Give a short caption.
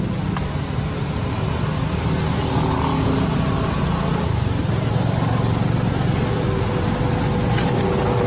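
Steady outdoor ambience: insects buzzing continuously over a low, even rumble, with a few faint chirps.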